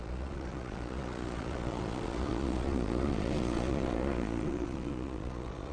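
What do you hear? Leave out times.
Motor vehicle traffic: a steady, loud engine and road rumble, with a couple of brief horn toots.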